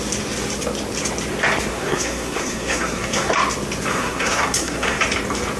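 Scattered light clicks and taps on a tile floor from a plastic baby snack cup being handled and dogs' claws, with two louder knocks about one and three seconds in.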